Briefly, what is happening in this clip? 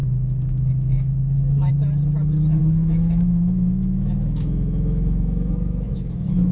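Lamborghini engine heard from inside the cabin as the car is driven.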